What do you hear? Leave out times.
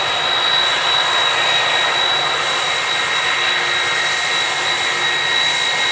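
Jet airliner engines running up close: a steady rushing noise with a high, steady whine.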